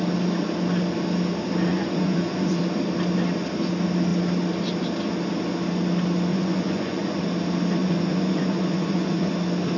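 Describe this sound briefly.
Small airliner's engines running at taxi power, heard inside the passenger cabin as a steady drone with a low hum and a fainter higher hiss that do not change.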